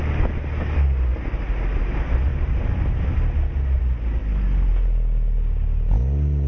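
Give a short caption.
Lada 2107 inline-four engine heard at the tailpipe through a 50 mm sport exhaust with a sport muffler and stainless tip, revved again and again.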